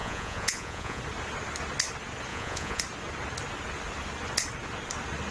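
A disposable lighter flicked over and over without lighting, a sharp click about every second with fainter clicks between: the lighter seems to have run out of fuel.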